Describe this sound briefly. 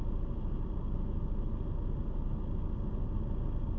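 Steady low rumble of a stationary car idling, heard from inside the car through the windshield-mounted camera, with a faint steady hum above it.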